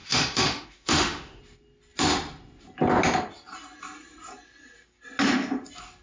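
Claw hammer striking a plastic-handled chisel, chopping waste out of a pine joint. Three quick blows open it, followed by single blows about a second apart, then two more knocks further on.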